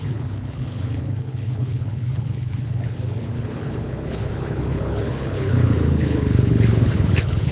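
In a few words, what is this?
motorcycle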